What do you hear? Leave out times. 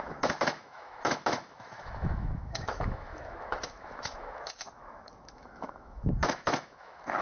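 A string of handgun shots in a practical shooting course of fire, mostly in quick pairs.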